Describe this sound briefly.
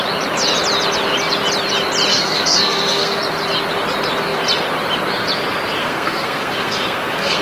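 Birds chirping again and again over a steady low hum and background noise.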